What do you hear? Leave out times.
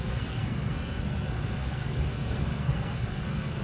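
NI Railways Class 3000 (CAF C3K) diesel multiple unit under way, heard from inside the passenger carriage: a steady low rumble of the underfloor diesel engines and the wheels running on the track.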